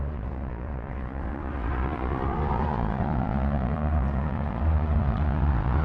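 Road traffic: a vehicle passing on the road swells and fades over a steady low rumble.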